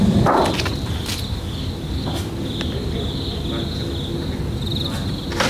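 Insects chirring in a steady, high, slightly pulsing trill, with a sharp knock about half a second in and a short rustling noise near the end.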